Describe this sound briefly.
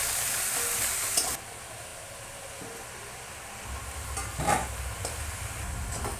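Chopped vegetables sizzling in hot oil in an aluminium karai while a metal spatula stirs and scrapes them.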